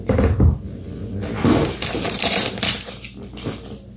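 Small hard plastic makeup items being handled, clicking and rattling together in a quick cluster about two seconds in, after a dull bump of movement near the start.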